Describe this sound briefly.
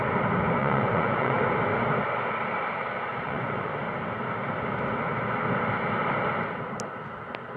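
Distant rockfall.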